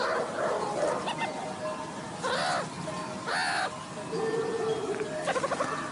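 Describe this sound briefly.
Animal calls.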